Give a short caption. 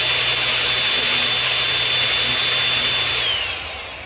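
Cordless DeWalt angle grinder running with a steady high whine while its disc grinds the cutter teeth of a hedge trimmer blade.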